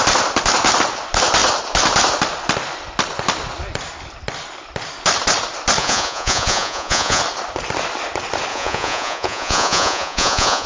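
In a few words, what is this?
pistol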